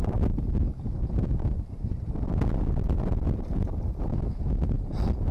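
Wind buffeting the microphone: a steady, low rumble.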